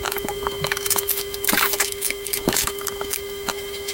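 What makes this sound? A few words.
Lego bricks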